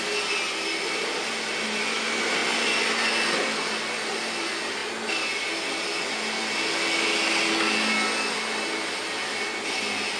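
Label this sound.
vacuum cleaner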